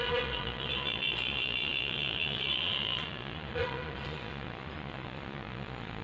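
A horn-like tone held for about three seconds, then a short toot near four seconds in, over a steady low rumble of traffic.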